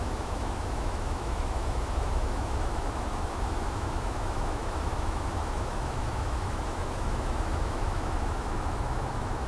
Scherbel Rd, Black Earth, WI, USA - Overlooking a Meadow
Captured along nature trail overlooking a meadow. Gunshot at 2:26. Recorded with a Tascam DR-40 Lenear PCM Recorder.
5 January 2019